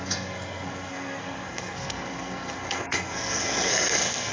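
Rustling in loose wood-shavings bedding that swells about three seconds in, with a few sharp clicks, two close together around three seconds in and a louder one near the end.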